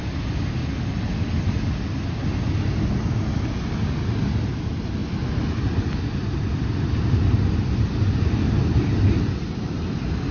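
Fan and Mortar Geysers erupting: a steady, loud rush of water and steam, deep and rumbling underneath with a lighter hiss on top, swelling a little about seven and a half seconds in.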